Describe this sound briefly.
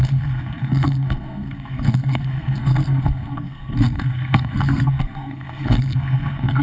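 Water rushing along the hull of a rowing pair shell at race pace, swelling and easing in a repeating rhythm with each stroke, with short knocks from the oars and rigging.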